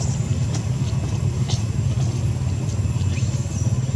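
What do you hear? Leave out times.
A steady low engine rumble.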